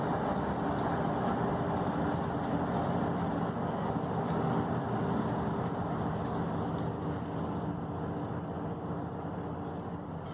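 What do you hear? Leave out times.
Steady road noise heard from inside a vehicle travelling at highway speed: engine rumble and tyre noise.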